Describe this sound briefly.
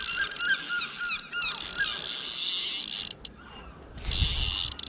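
Spinning reel working against a hooked mullet.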